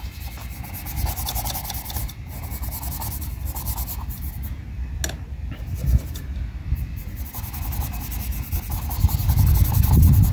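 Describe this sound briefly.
Small paintbrush scrubbing oil paint onto a stretched canvas in many short, repeated strokes, a dry rubbing scratch.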